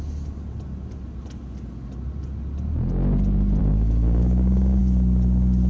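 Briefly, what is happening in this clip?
Open-top car driving, with engine and road noise.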